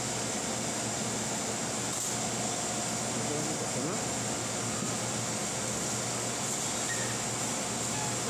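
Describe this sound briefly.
Steady hum and rush of kitchen ventilation, with a few scattered knocks and clicks.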